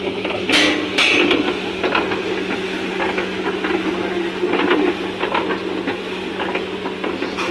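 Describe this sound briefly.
Puffed rice (muri) tumbling and rattling inside a rotating drum roaster, with a steady motor hum and many small clicks of grain against the drum.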